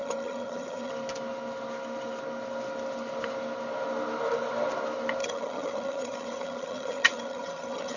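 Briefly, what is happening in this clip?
A steady pitched hum from some running machine.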